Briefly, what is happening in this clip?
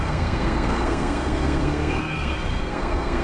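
Bajaj Pulsar motorcycle's single-cylinder engine accelerating through the gears, its pitch rising several times and dropping back at each upshift.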